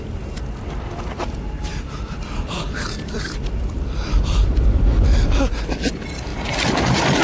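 A man's strained gasps and breaths from a film fight soundtrack played in reverse, over a low rumble, with a louder noisy swell near the end.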